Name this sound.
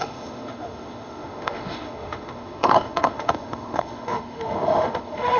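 knife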